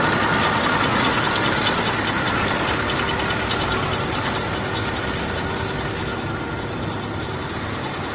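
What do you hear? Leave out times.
John Deere 6R tractor pulling a three-axle Schuitemaker Rapide loader wagon whose pickup gathers grass from the swath.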